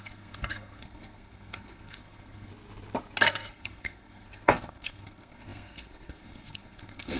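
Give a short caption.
Metal forks and spoons clinking and scraping against ceramic bowls of soupy noodles, with many scattered sharp clinks.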